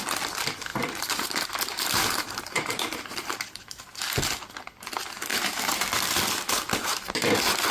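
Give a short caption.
Plastic parcel packaging crinkling as it is handled and opened by hand.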